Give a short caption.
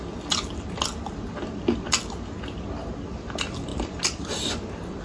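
Close-miked mouth sounds of a person eating chicken curry in gravy by hand: wet chewing, lip smacks and biting, with irregular short clicks throughout.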